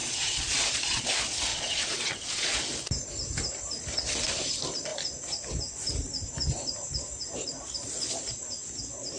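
Outdoor field sound: rustling and handling noise for about three seconds. Then an insect chirps steadily, about three short chirps a second, over scattered low thuds of movement.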